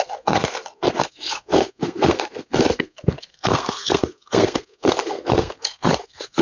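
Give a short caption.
A person chewing and crunching chunks of frozen shaved ice dusted with matcha powder: a rapid, irregular run of crisp crunches with a few short pauses.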